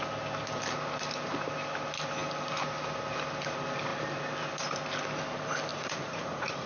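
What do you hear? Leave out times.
Close-up eating sounds: steady chewing with scattered crisp bites and crunches of raw vegetables and spicy seafood papaya salad.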